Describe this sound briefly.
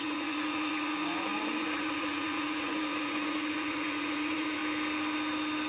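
Electric hand mixer switched on and running steadily, its beaters whisking eggs and sugar in a ceramic bowl.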